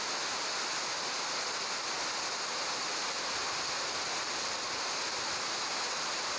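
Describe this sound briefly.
Heavy rain pouring down on dense foliage and the ground as a steady, loud hiss.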